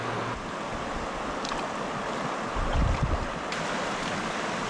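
Rushing water of river rapids, a steady hiss. About three seconds in, a brief low buffeting on the microphone.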